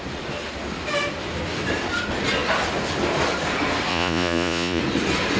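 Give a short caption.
Freight cars of a CSX coal train rolling past on the rails, the wheels clicking over rail joints.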